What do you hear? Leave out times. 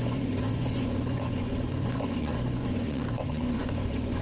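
Engine of a Toyota off-road rally car running hard, heard from inside the cabin, its pitch rising and falling a little with the throttle. Frequent short rattles and knocks from the cabin run through it.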